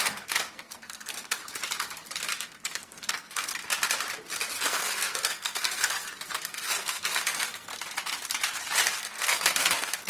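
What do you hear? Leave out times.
Puppies nosing and pawing at a metal muffin tin and toys, giving a dense run of small clicks, clatters and crinkling with no let-up.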